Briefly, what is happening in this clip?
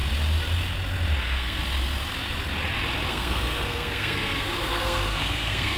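Single-disc rotary floor machine running steadily, its brush scrubbing a soapy, foam-covered rug.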